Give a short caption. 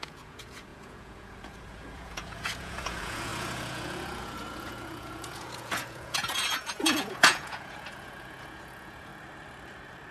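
A heavy log on a small steel-framed wheeled dolly being handled and pushed over concrete: a low rumble swells and fades.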